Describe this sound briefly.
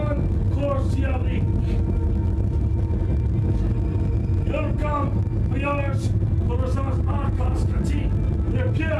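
A steady low rumble runs throughout, with indistinct voices talking through it in short spells.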